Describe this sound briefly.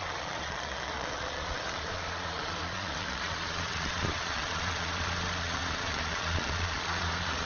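A 2015 Lexus IS250's 2.5-litre V6 idling steadily, with a few short knocks scattered through.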